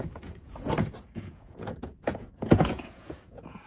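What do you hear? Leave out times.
Hands working wires and connectors into a plastic Toyota Prius center console.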